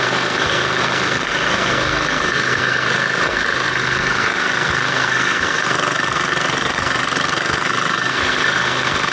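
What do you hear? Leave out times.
Portable petrol generator engine running steadily, with an uneven low chugging.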